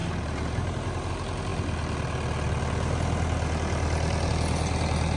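Mahindra 475 DI tractor's four-cylinder diesel engine idling steadily.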